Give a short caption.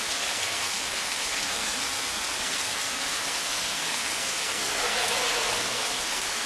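Steady rain falling on pavement and shrubs.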